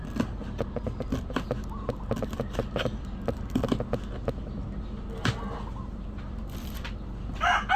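Knife blade tapping on a wooden cutting board while slicing small red chili peppers, irregular light taps throughout. About seven and a half seconds in, a rooster crows loudly for over a second.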